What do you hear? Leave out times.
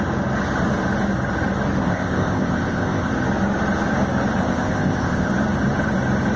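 A boat's outboard motor running steadily at low speed.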